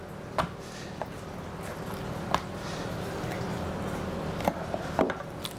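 Knife jointing a raw rabbit on a plastic cutting board, separating the legs: a handful of short sharp knocks and clicks from blade and joints over a steady background hum.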